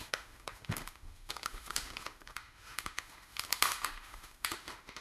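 Plastic anti-static bag crinkling and rustling in irregular crackles as hands work a circuit board out of it.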